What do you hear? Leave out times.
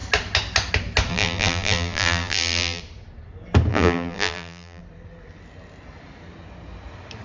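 A hand tool working on the timing gears of a Ducati bevel-drive engine's crankcase.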